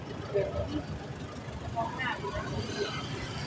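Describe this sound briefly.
A car-sized vehicle's engine running low as it moves slowly past at close range, under people's voices.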